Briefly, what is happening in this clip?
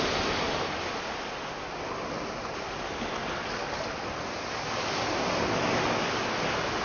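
Sea waves washing onto a shore.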